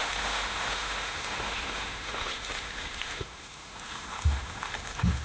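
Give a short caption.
Broccoli, carrot and egg batter hitting hot oil in a nonstick frying pan.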